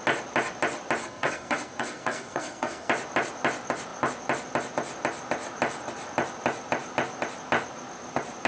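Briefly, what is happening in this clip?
Colouring on paper.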